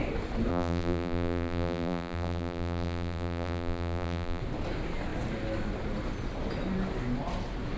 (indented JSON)
{
  "title": "Munich International Airport, 德國 - In the restaurant",
  "date": "2014-05-11 20:10:00",
  "description": "Walking in Airport Terminal, In the restaurant",
  "latitude": "48.35",
  "longitude": "11.79",
  "altitude": "445",
  "timezone": "Europe/Berlin"
}